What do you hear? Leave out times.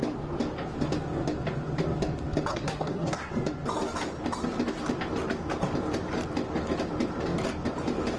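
Bakery kitchen work noise: a continuous, dense clatter of clicks and knocks while crusty baguettes are handled on a steel tray and a block of butter is cut with a knife on a steel worktop.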